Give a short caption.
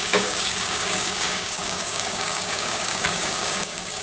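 Vegetables sizzling and bubbling in a cooking pan, with a spoon stirring and clicking against the pan now and then.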